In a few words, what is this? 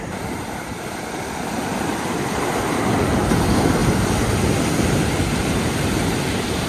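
ocean waves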